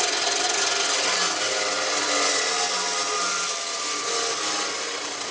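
SteelMax dry-cut chop saw with a Diablo steel-cutting blade sawing through thick-walled 2 3/8 inch drill pipe at an angle, a loud steady cutting noise of the blade in the steel. The sound drops near the end as the cut finishes.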